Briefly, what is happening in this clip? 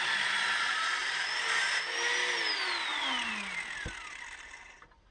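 Electric angle grinder cutting sheet steel with a steady whine.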